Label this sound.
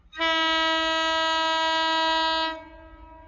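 train horn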